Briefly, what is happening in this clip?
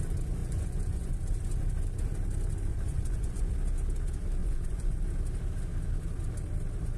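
Car engine and road noise heard from inside the cabin while driving: a loud, steady low rumble.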